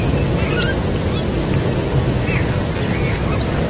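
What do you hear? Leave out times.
Birds chirping and calling over a steady low background hum.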